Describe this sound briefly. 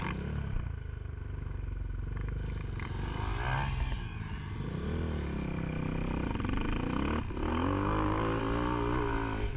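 Enduro dirt bike engine revving up and falling back again and again while being ridden off-road.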